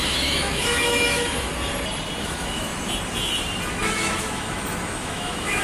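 Dense, jammed city road traffic: a steady rumble of idling and creeping engines with vehicle horns honking again and again, several sounding at once or in quick succession.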